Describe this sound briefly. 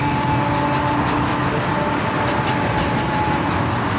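Freight train with several diesel locomotives moving along a curve: engine rumble and the rattle and clicking of wheels and cars, with a steady humming tone that fades in and out.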